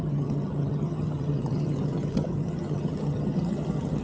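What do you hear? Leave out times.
M151 military jeep's four-cylinder engine running at low speed.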